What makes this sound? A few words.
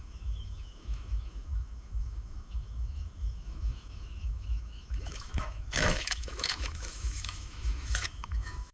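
speargun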